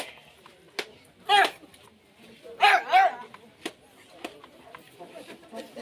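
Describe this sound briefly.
A dog barking.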